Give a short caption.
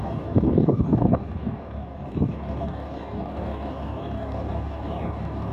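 Bizon Z056 Super combine harvester's six-cylinder diesel engine running steadily, just after its first start of the season.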